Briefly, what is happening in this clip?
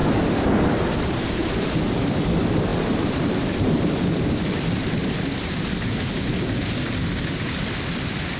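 Heavy thunderstorm rain pouring steadily.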